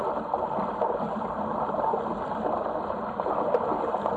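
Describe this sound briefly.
Water rushing and splashing along the hull of a Sigma 8 metre sailing yacht under way, a steady, unbroken wash.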